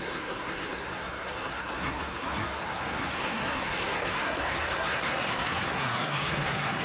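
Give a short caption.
A Dapol Class 52 Western model diesel locomotive hauling a rake of coaches round a model railway layout: a steady rumble and clatter of wheels on the track.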